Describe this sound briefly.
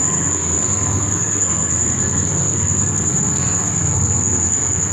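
Crickets chirring in a steady, unbroken high-pitched chorus.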